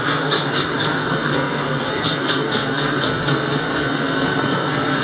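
Autorack freight cars rolling past: a steady rumble of steel wheels on the rails, with runs of light clicking near the start and again about halfway through.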